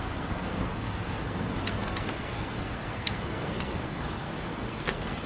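Steady rush of wind and waves, with about five short, sharp high clicks between about one and a half and five seconds in.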